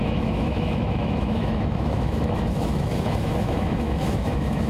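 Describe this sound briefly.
Steady running noise inside a Nozomi Shinkansen carriage at high speed: a low rumble with hiss on top.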